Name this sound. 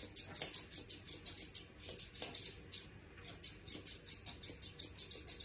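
scissors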